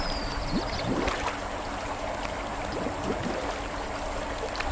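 Swimming-pool water sloshing and gurgling as a swimmer doing a bubbling drill ducks his head under, breathes out underwater and comes back up.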